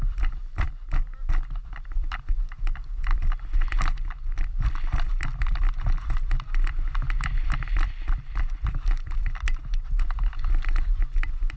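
Wind buffeting the microphone of a helmet-mounted action camera as a steady low rumble, with a quick run of sharp knocks, a few a second, from the camera jolting on the moving player's helmet.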